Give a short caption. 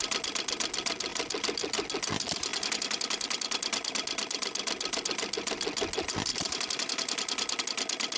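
Stuart Little Major hit-and-miss engine running with a fast, even ticking clatter.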